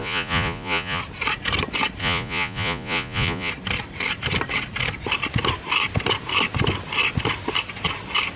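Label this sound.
hand scraping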